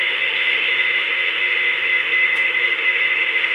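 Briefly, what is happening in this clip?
Atlas HO-scale GP40-2 model diesel locomotive's DCC sound decoder playing diesel engine sound through its small onboard speaker as the model pulls away along the track.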